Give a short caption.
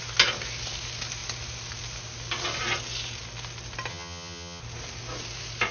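Pork chops sizzling on a hot flat-top griddle.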